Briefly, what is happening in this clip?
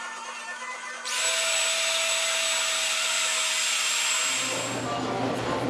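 Cordless drill spinning a wooden plane knob against a sanding sponge.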